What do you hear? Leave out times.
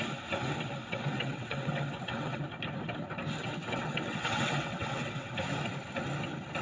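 Pedal-operated rice thresher running: the spinning wire-toothed drum rattles steadily as rice sheaves are held against it, grain and straw clattering against the machine's hood.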